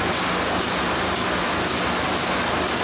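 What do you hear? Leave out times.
Small single-cylinder engine running steadily with no muffler fitted, its cleaned carburetor refitted, while the choke is worked.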